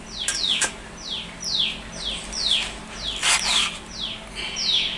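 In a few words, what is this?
bird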